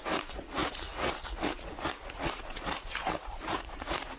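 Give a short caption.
Close-miked crunching of frozen passion fruit pulp ice, bitten and chewed in a steady run of rapid sharp crunches.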